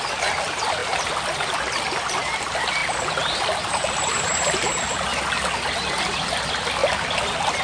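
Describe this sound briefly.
Steady trickling, stream-like water sound, crowded with tiny ticks, with scattered short high chirps, some in quick runs.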